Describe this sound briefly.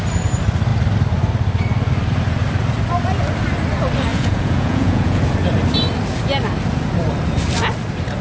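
Busy street-market ambience: motorbike and road traffic running steadily, with people talking in the background.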